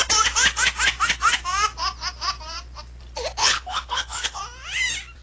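A person laughing in a rapid run of high-pitched giggles, with a short lull about halfway through, cut off abruptly near the end.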